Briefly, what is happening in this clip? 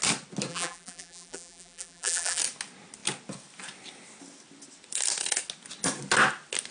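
Foil Pokémon booster pack wrapper crinkling as it is handled and cut open with scissors, in three bursts of rustling.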